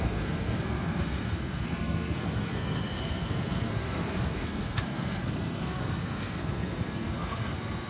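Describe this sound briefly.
R68 subway cars rolling slowly along the elevated tracks with a steady low rumble of wheels on rail.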